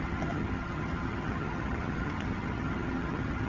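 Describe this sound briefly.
Steady low hum and hiss with a few faint constant whining tones running evenly throughout, the background noise of a home recording setup.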